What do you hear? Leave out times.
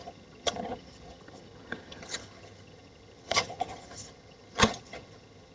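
Paper memo pad being handled, with a series of short, faint rustles of its sheets and fingers brushing the paper.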